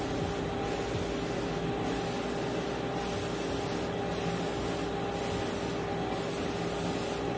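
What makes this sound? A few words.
airbrush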